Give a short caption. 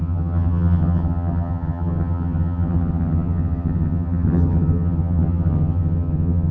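Yamaha scooter riding at a steady, moderate speed: a continuous low engine drone mixed with wind and road noise.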